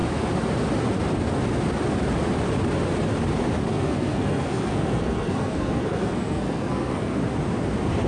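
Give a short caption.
Ocean surf breaking and washing up a sandy beach.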